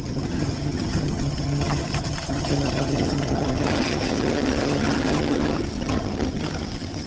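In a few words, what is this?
wind noise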